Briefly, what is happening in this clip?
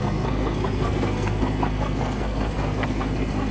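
Heavy diesel earthmoving engine, likely the bulldozer, running steadily throughout.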